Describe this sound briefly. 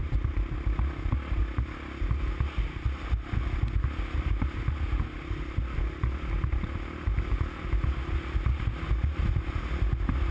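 350X ATV engine running steadily under way, with heavy low rumble from wind on the microphone.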